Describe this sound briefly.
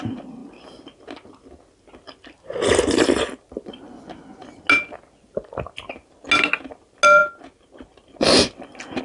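Close-up eating sounds: a person chewing a spoonful of okroshka, with scattered short wet clicks and crunches and quiet gaps between.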